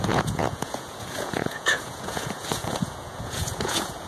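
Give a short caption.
A bobcat digging with its paws in rotten stump wood and loose soil: irregular scratching, scraping and crackling of wood debris.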